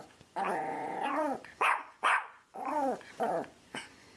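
A dog vocalising: several short, sharp barks, two about one and a half seconds in half a second apart and one near the end, between longer drawn-out calls that drop in pitch as they end.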